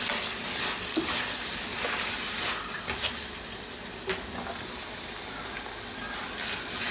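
Spaghetti in a crab and prawn tomato sauce sizzling in a hot stainless-steel pot as it is tossed with tongs, with scattered clicks and knocks of the tongs against the pot.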